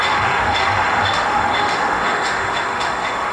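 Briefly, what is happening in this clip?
Freight train rolling past a level crossing: a steady rushing rumble of wagons on the rails.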